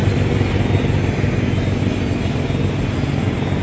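Steady low rumble of a distant engine, with a brief click right at the start.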